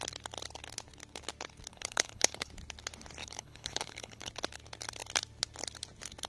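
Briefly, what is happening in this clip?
Log campfire crackling: a dense, irregular run of sharp pops and snaps.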